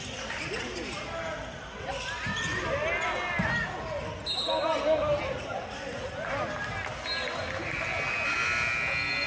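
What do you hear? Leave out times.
A basketball being dribbled on a hardwood gym floor during a game, with sneakers squeaking now and then and players' voices calling out, all echoing in a large hall.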